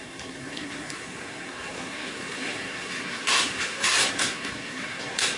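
Model freight train running along the track with a steady rolling hum, broken by a few short, loud clacks about halfway through as the wagons cross the points.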